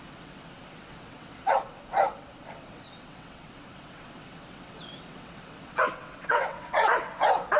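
Police dog barking: two barks about one and a half seconds in, then a quick run of about six barks near the end.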